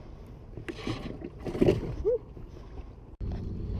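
Handling noise on a chest-mounted camera in a fishing boat: fabric rubbing over the microphone and a few short knocks and scrapes. About three and a half seconds in, the sound cuts abruptly to a steady low rumble.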